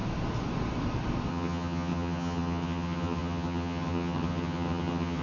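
Steady low rumble and hum inside a Tokyo Metro Ginza Line subway car, from the train and its ventilation.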